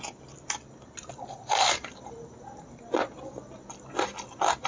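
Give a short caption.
Close-miked chewing of spicy balado squid and rice: a long run of wet mouth clicks and smacks at an irregular pace.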